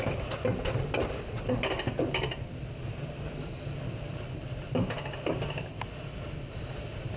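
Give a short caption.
Alpine coaster sled running along its steel rail.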